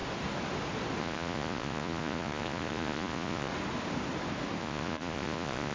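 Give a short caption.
Waterfall and the torrent below it in a narrow rock gorge, a loud, even, unbroken rush of falling water.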